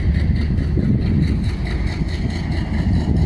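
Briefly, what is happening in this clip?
Diesel locomotive hauling a passenger train approaching and passing.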